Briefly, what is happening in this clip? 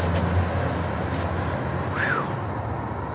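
Street traffic noise.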